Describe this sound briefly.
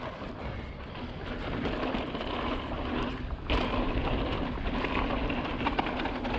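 Wind buffeting a moving action camera's microphone over the rumble of a mountain bike riding across bare slickrock, with a few short knocks from the bike.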